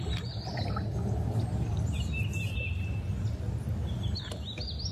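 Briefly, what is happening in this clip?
Several birds calling again and again: short, rapid trills and quick rising-and-falling whistled phrases, over a steady low rumble.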